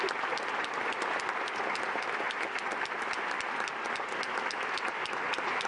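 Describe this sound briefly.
Theatre audience applauding.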